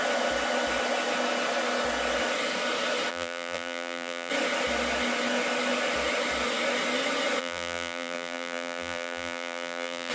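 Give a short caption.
Handheld hair dryer blowing steadily on damp hair, with a faint whine running through the rush of air.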